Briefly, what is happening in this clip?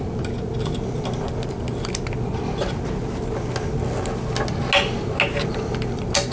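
A few sharp clicks and taps of hard parts as a Michell TecnoArm 2 tonearm is handled and set down onto the turntable's arm plate.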